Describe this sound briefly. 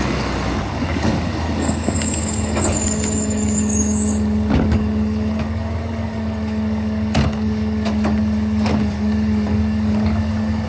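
Peterbilt rear-loader garbage truck's diesel engine running at a steady low hum.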